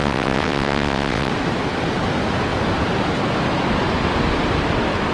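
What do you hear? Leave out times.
Ocean surf washing on a beach: a steady wash of breaking waves that swells and eases slightly.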